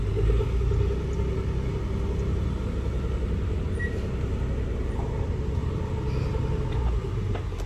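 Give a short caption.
River cruise boat's engine running with a steady low rumble.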